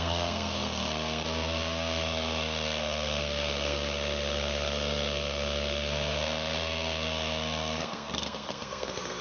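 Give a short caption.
Vintage two-stroke chainsaw cutting through a large log at high throttle, its engine note dipping and recovering as the chain loads up in the wood.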